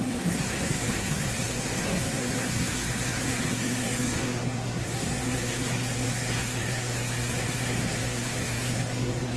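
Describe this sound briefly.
Steady machine hum of a Panasonic robotic welding cell as its six-axis arm steps the torch point to point over the workpiece, with no welding arc.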